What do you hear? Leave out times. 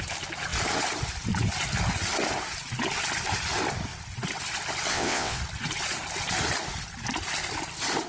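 Water being bailed out of a shallow muddy pool with a plastic bucket.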